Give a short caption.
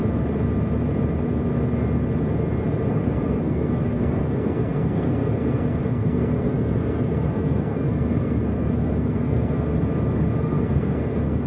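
Steady cabin noise inside a Bombardier CRJ700 airliner on final approach: a constant rush of airflow and engine noise from its rear-mounted General Electric CF34 turbofans, with a thin steady whine above it and a low hum that swells and fades.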